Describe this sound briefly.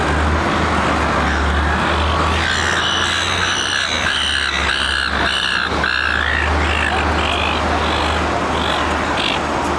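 Silver gulls squawking.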